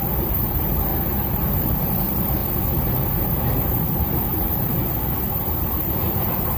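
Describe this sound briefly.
Steady running noise heard inside the passenger car of a JR Chuo Line commuter train moving at speed, mostly a low rumble from the wheels on the rails and the car body.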